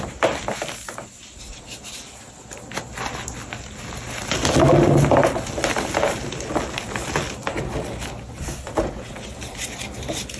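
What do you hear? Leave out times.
Reformed gym chalk being crushed and sifted by hand: soft crunching and crackling, with powder and small crumbs pattering back onto the pile.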